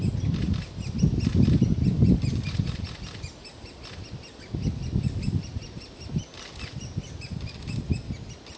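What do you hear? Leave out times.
Birds calling in woodland, short high chirping notes repeated over and over.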